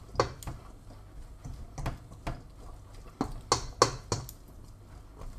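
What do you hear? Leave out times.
A metal serving spoon stirring pasta, chicken and bacon with mayonnaise in a stainless steel saucepan: irregular clinks and scrapes of the spoon against the pan, coming in clusters with short pauses between them.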